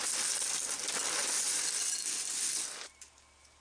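Kellogg's Raisin Bran Crunch flakes pouring from the box's plastic liner into a ceramic bowl, a dense rush of small impacts that stops abruptly about three seconds in.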